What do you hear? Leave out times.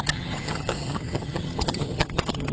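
Turbocharged Honda Civic engine running at low revs, heard from inside the cabin.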